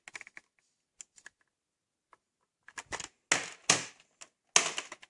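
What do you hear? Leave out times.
A plastic VHS cassette being handled and turned over in the hand.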